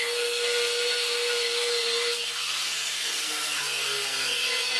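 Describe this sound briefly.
Angle grinder with a cutting disc cutting through a steel chassis rail, a steady high-pitched whine and grinding hiss.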